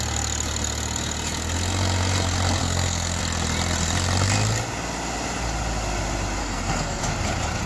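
Massey Ferguson 7250 tractor's three-cylinder diesel engine running hard, straining under the load of a full soil trolley on a loose uphill slope. About five seconds in, the steady engine note drops to a lower, rougher sound.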